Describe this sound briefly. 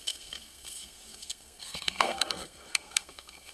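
Siamese kittens' claws and paws scrabbling and scratching on the wooden edge and floor of their box.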